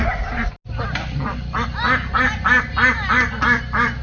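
Ducks quacking in a fast, even run of short quacks, about four a second, starting about a second in.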